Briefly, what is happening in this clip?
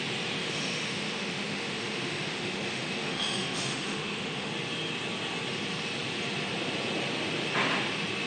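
CNC wood cross-cut saw running with its workshop machinery, making steady loud noise.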